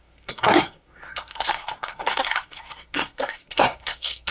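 Loose batteries and other small hard items clicking and clattering against each other and their container as they are sorted by hand. It is a quick run of sharp clicks, with a louder clack near the start and another a little before the four-second mark.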